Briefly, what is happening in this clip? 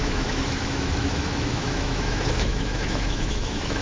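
Scania Citywide city bus on the move, heard from the driver's seat: a steady low engine hum with a slightly wavering drone over road and tyre noise.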